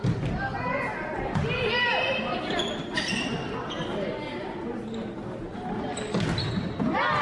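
A volleyball is struck several times during a rally, sharp hits off players' arms and hands, amid shouting voices. Near the end the voices swell into cheering as the point is won.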